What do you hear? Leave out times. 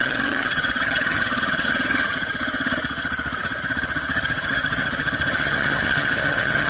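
Dirt bike engine being ridden, revving up and easing off in surges.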